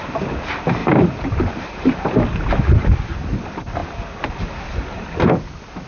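Wind buffeting the microphone over water sloshing and slapping against a small boat's hull in choppy sea, with two louder splashes, one about half a second in and one near the end.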